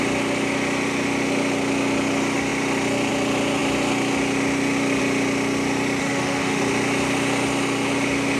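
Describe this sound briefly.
Frontier OS23 portable bandsaw mill cutting a black cherry log: its 10 hp 306cc Briggs & Stratton engine runs steadily under load as the band blade saws through the wood.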